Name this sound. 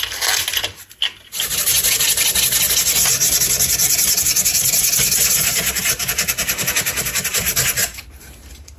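sanding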